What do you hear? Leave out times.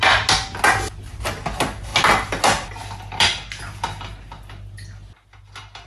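Baking tray and kitchen utensils knocking and clattering in irregular sharp strikes as a cooled cake is turned out of the tray.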